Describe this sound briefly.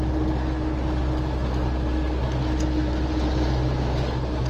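Suzuki outboard motor running steadily at constant speed, a low even hum, with water rushing past the hull and through the wake.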